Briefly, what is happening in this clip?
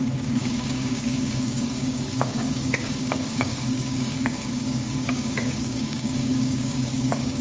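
Sliced onions and green bell pepper sizzling in a nonstick frying pan while a wooden spatula stirs them, with occasional short taps and scrapes of the spatula on the pan. A steady low hum runs underneath.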